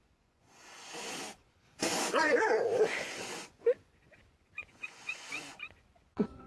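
A loud, dog-like barking call lasting over a second about two seconds in, a short yelp after it, then a quick run of short high squeaks.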